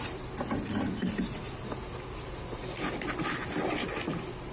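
Light clicks and scrapes of eggs being set onto the wire-mesh trays of an egg incubator, with the trays handled.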